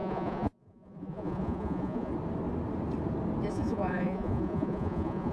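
Steady car cabin road and engine noise from a moving car. It cuts out abruptly less than half a second in and fades back up over about a second, with a short vocal sound around three and a half seconds in.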